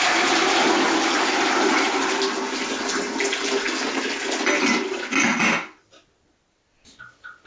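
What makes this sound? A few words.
water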